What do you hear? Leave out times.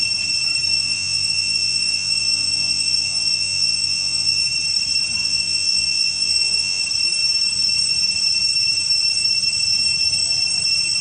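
Cicadas droning in the trees: a loud, steady, high-pitched whine that holds one pitch without a break.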